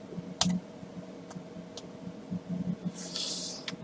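A few separate sharp clicks at a computer desk, spaced irregularly, over a faint steady hum. About three seconds in there is a short soft rustle.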